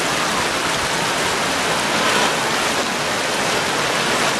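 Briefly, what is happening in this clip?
Rushing creek water, a steady, even hiss.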